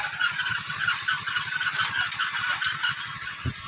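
Motorcycle engine running with a rapid, even pulsing while riding, mixed with wind noise on the microphone.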